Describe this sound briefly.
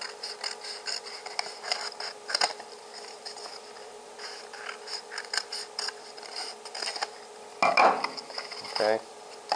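Scissors cutting through a flattened cardboard toilet paper tube.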